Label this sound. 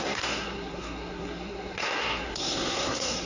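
impact wrench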